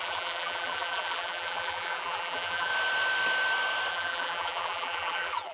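Cordless Dyson handheld vacuum with a crevice tool, vacuuming lint out of a tumble dryer's filter housing. It is switched on, its motor whine rising quickly to a steady high pitch over a rush of air. Near the end it is switched off and the whine falls away as the motor spins down.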